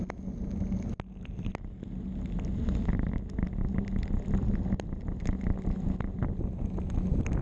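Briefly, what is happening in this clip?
Heavy rain and wind noise on a bicycle-mounted GoPro riding through a thunderstorm, with many raindrops ticking on the camera housing and tyres hissing on the wet road.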